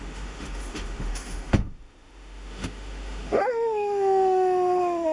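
A husky howling: one long howl that starts about three and a half seconds in, jumps up quickly and then slides slowly down in pitch. Before it, a sharp click just under two seconds in.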